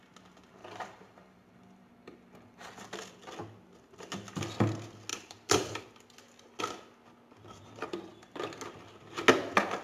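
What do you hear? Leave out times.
A hollow plastic bottle being handled while cord is threaded through the holes in its sides. It makes irregular taps, knocks and crinkles.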